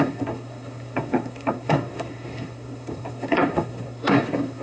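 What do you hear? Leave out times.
Scattered clicks and light knocks of a door lock cylinder being worked into place by hand inside a Honda Civic's front door, the part and fingers bumping against the metal door shell. The clicks come irregularly.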